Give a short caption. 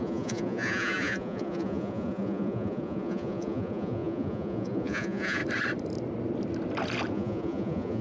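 Water splashing in short bursts over a steady low rumble.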